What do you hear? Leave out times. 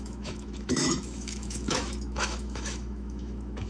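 Crisp dried onion tops rustling as they are poured through a stainless steel funnel into a glass mason jar, with scattered clinks and knocks of bowl and tray against the funnel and jar over a steady low hum.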